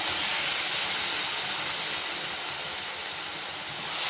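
Chopped tomatoes sizzling in hot coconut oil among sautéed onions in a pan: a loud, steady hiss that starts abruptly and swells briefly near the end as they are stirred with a wooden spatula.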